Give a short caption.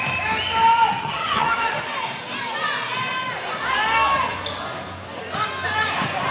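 Basketball game in a gym: sneakers squeaking on the hardwood and voices calling out on and around the court.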